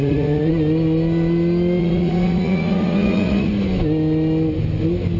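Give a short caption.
Opel Speedster Kompressor's four-cylinder engine heard inside the cabin at speed.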